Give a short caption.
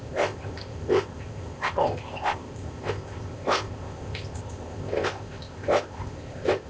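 A person chewing and biting cherry tomatoes close to the microphone.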